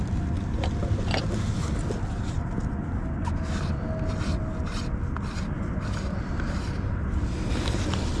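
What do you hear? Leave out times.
A backpack being handled on the rider's lap: cloth rustling and scraping with scattered small clicks, over a steady low rumble.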